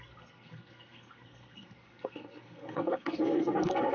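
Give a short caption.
Plastic Lego bricks clicking together and knocking on a wooden tabletop as they are handled and assembled: a string of separate sharp clicks.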